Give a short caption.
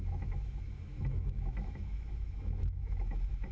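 Boat outboard motor running steadily while underway, with water rushing along the hull and wake. A heavy, even low rumble with a faint steady whine above it.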